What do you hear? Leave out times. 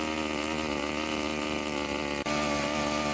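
Semto ST-NF2 7cc twin-cylinder four-stroke nitro glow engine being started: its small electric starter motor cranks it in about ten short presses.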